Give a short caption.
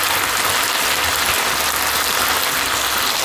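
Chicken thigh and cabbage in gochujang sauce sizzling steadily in a frying pan.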